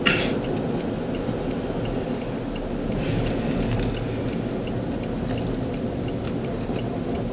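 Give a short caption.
Car interior sound.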